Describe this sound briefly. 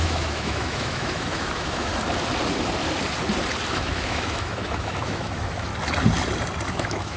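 Mercury 150 four-stroke outboard on a deck boat running with a steady low hum.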